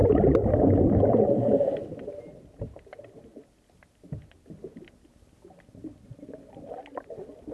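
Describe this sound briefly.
Underwater.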